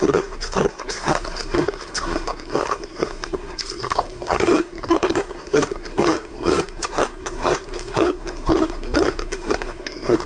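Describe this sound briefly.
Biting and chewing on crunchy pink icy chunks.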